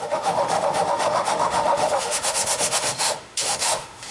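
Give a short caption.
Hand-filing wood: separate scraping strokes that quicken, shaping a new wooden bracket to match the curve of the desk's foot.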